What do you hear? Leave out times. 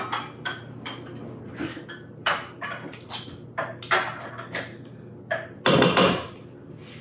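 Silicone spatula scraping pumpkin purée out of a glass measuring cup into a ceramic mixing bowl: a run of light knocks and clinks.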